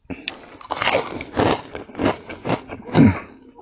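Close-up chewing and crunching of crispy fried pork rinds, a run of sharp crackly crunches with the loudest about three seconds in.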